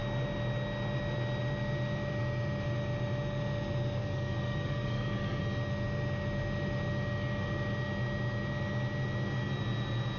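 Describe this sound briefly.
Helicopter in flight heard from inside the cabin: a steady rotor whine with several high held tones over a low drone, unchanging in level.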